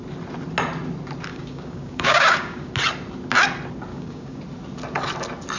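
A sharp tap about half a second in. Then a knife blade scrapes across a plastic cutting board three times, the first scrape the longest and loudest, pushing chopped garlic and chili into a bowl. Softer scraping near the end as a spoon stirs thick sauce in a ceramic bowl.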